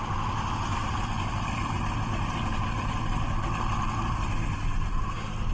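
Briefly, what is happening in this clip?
Outboard motor on a small boat running at high speed, with water rushing past the hull.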